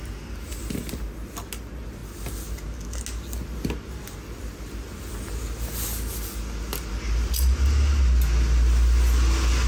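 Scattered light clicks and taps from handling small phone parts and a plastic glue tube at a workbench, over a low rumble that grows much louder in the last few seconds and then cuts off abruptly.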